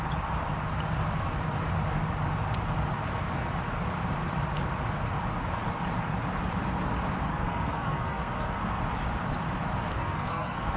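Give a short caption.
Northern cardinals at the nest calling.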